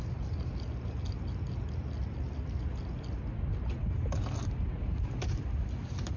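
Steady low outdoor rumble with three sharp light clicks in the second half, from a plastic plant pot being handled.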